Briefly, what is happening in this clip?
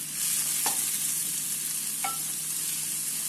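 Chopped green onion and red bell pepper frying in oil in a nonstick wok: a steady sizzle.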